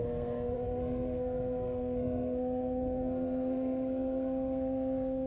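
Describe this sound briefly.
Sport motorcycle engine running at high, steady revs at highway speed, its pitch creeping up slowly.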